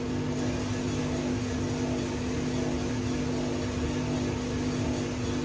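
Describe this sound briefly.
Small shop drum coffee roaster running steadily in the first minute after the green beans are charged: a constant hum from its motor with a steady rush of air from the fan.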